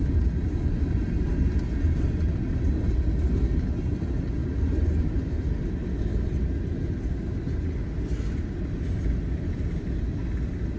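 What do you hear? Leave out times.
Open-top hopper cars of a freight train rolling past at steady speed: a continuous low rumble of steel wheels on the rails.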